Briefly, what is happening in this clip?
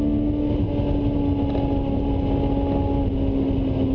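Honda S2000's engine through a Mugen exhaust, heard from inside the cabin at track speed. Its pitch sinks and rises with the throttle, climbs.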